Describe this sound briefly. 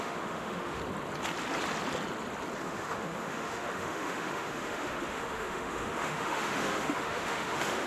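Small waves washing against a rocky shoreline.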